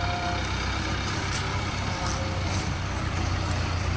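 Farm tractors' engines running steadily in the field, a low even drone.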